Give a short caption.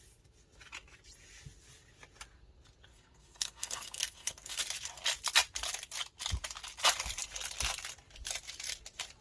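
Crinkling and tearing of a Pokémon card booster pack's foil wrapper as it is opened. A few faint clicks come first.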